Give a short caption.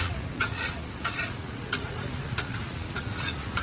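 Metal spatulas chopping and scraping egg and masala on a hot flat griddle (tawa), with food sizzling.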